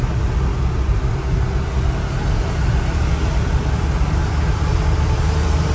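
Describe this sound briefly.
Loaded cargo truck's engine running under way with road noise, a steady low drone whose pitch slowly rises and falls.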